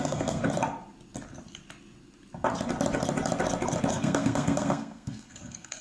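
A fork stirring a thick hung-curd mixture in a glass bowl, scraping and clicking against the glass in two spells: one ending about a second in, the other starting a little under three seconds in and lasting about two and a half seconds.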